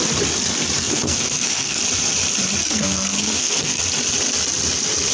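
Water running into the tub of a top-loading washing machine as it fills, a steady rush of water, with a single knock about a second in.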